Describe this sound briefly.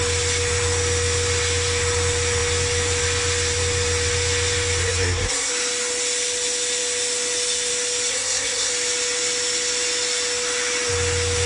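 Media blasting cabinet running: a steady hiss as the blast gun strips paint off a steel panel, over a steady low hum and a high whine.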